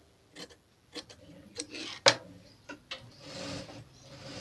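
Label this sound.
sewing machine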